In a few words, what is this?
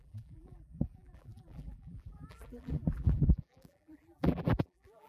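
footsteps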